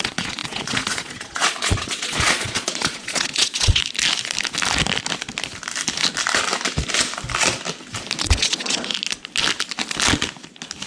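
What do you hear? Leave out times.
2020 Gypsy Queen baseball card packs being torn open, their wrappers crinkling and rustling in a dense, irregular run with occasional sharp clicks.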